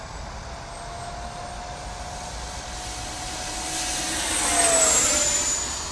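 Freewing Yak-130 RC model jet with 70mm electric ducted fans making a pass: a high fan whine grows louder, peaks about five seconds in, then drops in pitch and fades as it goes by.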